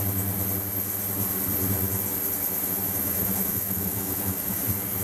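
Ultrasonic tank with a 28 kHz transducer and its degassing and microbubble liquid-circulation pump running: a steady, loud mechanical hum with a thin high whine above it.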